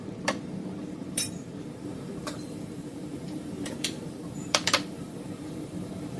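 Cumin seeds going into hot oil in a nonstick pan: a few scattered sharp clicks and pops, the loudest a quick pair about three-quarters of the way through, over a steady low hum.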